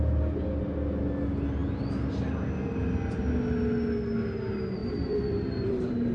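Interior sound of a New Flyer C40LF bus on the move: its Cummins Westport C Gas Plus CNG engine and Voith 3-speed automatic transmission running, with a steady drone and whine. About halfway through, the engine tones and a high whine begin falling slowly in pitch.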